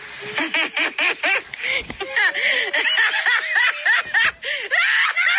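A person laughing hard and high-pitched in a quick string of short laughs, several a second, from about half a second in to the end.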